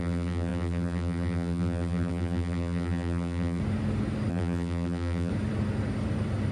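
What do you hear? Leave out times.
Natural-gas-and-oxygen glassblowing bench torch burning with a steady rushing sound, over a steady low hum.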